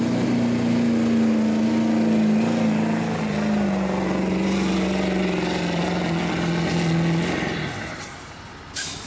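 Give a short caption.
Ford Super Duty pickup's diesel engine under full load pulling a weight-transfer sled.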